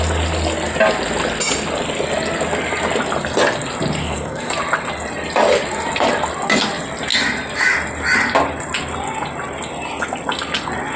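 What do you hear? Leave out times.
Fish curry bubbling at a boil in an aluminium pot.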